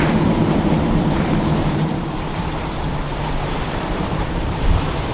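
Motorboat engines running with a steady low hum, over the wash of water and waves; a brief low thump near the end.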